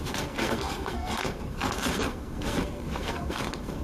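Crumpled brown wrapping paper crinkling and rustling in a cardboard box as a cat shifts about in it, in a string of short, uneven rustles.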